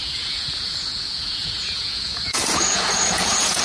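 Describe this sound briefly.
A faint, steady, high insect drone.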